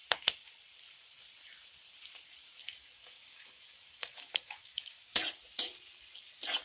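Metal spatula scraping and knocking against a metal kadai while stirring vegetables, cashews and raisins frying in ghee and oil, over a faint sizzle. The strokes are sparse at first, then come loud and quick, about six of them, in the last few seconds.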